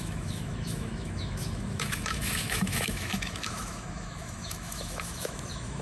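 A catfish thrashing in a small plastic bucket of water, a scatter of sharp knocks and slaps that is densest around the middle, over a steady low background rumble.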